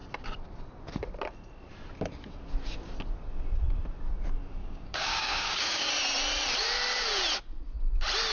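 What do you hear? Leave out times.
DeWalt cordless drill boring screw holes through a short wooden block, in three runs.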